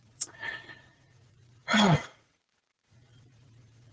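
A man's short sigh, voiced and falling in pitch, about two seconds in, preceded by a faint mouth click and breath under a second in.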